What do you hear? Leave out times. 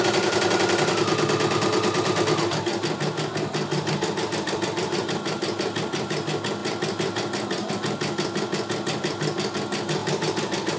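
CNY E900 computerized embroidery machine stitching a design: a rapid, even run of needle strokes over a mechanical hum and whine.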